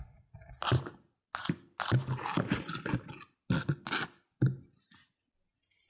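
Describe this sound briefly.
Metal measuring cup scooping, scraping and tapping in dry ingredients and against containers, and flour pouring into a glass mixing bowl. The sound comes as a string of separate short knocks and scrapes with silence between.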